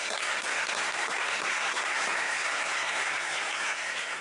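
Audience applauding, a dense patter of many hands, slowly fading down.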